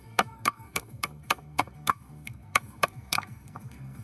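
A heavy cleaver chopping into the husk and shell of a coconut on a wooden chopping block: a steady run of sharp cracks, about three a second.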